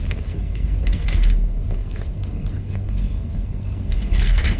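A bundle of cotton earbuds dabbed onto card paper: soft, irregular small taps and brushing, with a short scratchy rub about four and a half seconds in, over a low steady hum.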